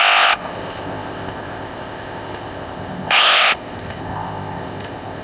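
Handheld aviation radio hissing with static that cuts off abruptly just under half a second in, then a second short burst of static about three seconds in. Underneath, a quieter steady low hum from the light plane's engine.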